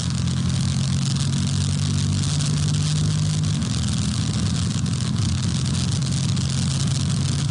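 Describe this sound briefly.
Police car's engine accelerating hard through its gears.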